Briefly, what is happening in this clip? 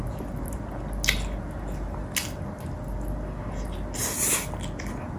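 Close-miked chewing and biting of pork adobo and rice, wet and squishy, with scattered sharp clicks or crunches.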